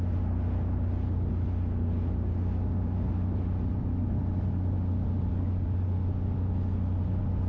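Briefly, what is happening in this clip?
Jet ski engine running steadily under way.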